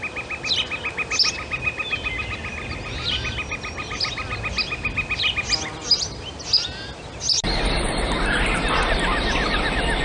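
Wild nature ambience: birds chirping, with a rapid, evenly pulsing trill running for several seconds. About seven seconds in, it cuts abruptly to a denser ambience with a high insect buzz and a low rumble.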